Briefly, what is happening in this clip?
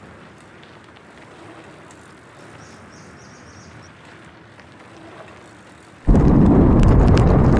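Mountain bike on a dirt forest trail: mostly faint outdoor ambience with a few light clicks and knocks.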